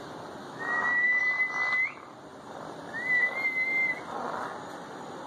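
African grey parrot whistling: two long, level, high whistles, the first ending in a quick upward flick, with rough noisy sounds between them.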